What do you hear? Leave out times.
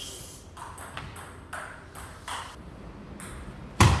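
Table tennis rallies: the ball clicking quickly back and forth off the rackets and the table, with a few heavier thuds among them. Short high squeaks from shoes on the wooden floor come between strokes.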